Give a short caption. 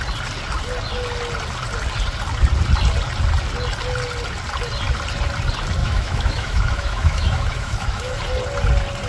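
Small rock waterfall trickling steadily into a garden pond.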